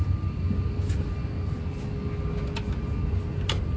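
Steady low rumble inside an Airbus A350-1000 airliner cabin, with a faint steady hum over it. A few sharp clicks come in the second half.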